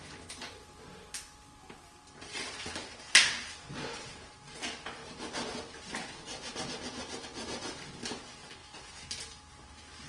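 Paper backing sheet of a vinyl wall decal rustling and crackling as it is peeled back from the top. A sharp tap stands out about three seconds in.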